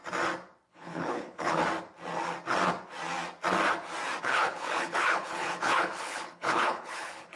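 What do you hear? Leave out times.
Rob Cosman joinery crosscut saw cutting across walnut: a few light starting strokes.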